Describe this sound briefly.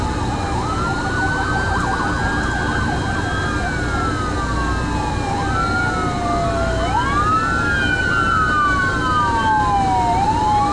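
Several police car sirens wailing at once, each sliding slowly up and down in pitch out of step with the others as a line of patrol cars passes, over a low rumble of traffic.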